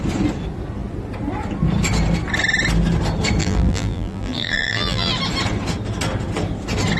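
Caged parrots calling: three short, high-pitched calls, spaced about two seconds apart, over a low background.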